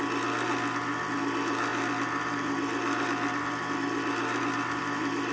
Mechanical - CanOpenerRunning
Mechanical electric can-opener running; rhythmic clicks open; metal on metal; machine whirring; start and stop. Recorded in a household kitchen.